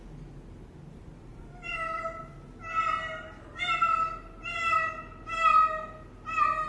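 A kitten meowing repeatedly, starting about one and a half seconds in: six short, high meows, about one a second.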